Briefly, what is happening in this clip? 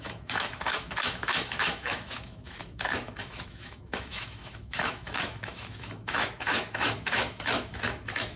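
A tarot deck being shuffled by hand.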